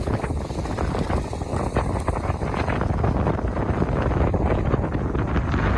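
Wind buffeting the microphone: a loud, gusting rumble with no steady engine tone.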